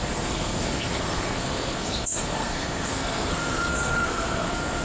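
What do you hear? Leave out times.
Birds chirping over a steady outdoor background hiss.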